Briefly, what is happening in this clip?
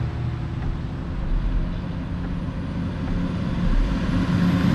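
Loaded logging trucks driving past at close range: heavy diesel engines and tyre noise on the road, loud and steady.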